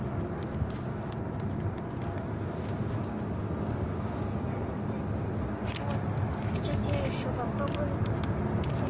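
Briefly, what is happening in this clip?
Steady low drone of a moving car heard from inside the cabin: engine and road noise.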